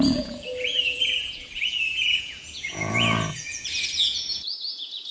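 Bison grunting: one low call about two and a half seconds in, with the tail of another at the very start. Small birds chirp repeatedly in the background.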